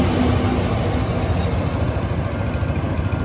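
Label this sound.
locomotive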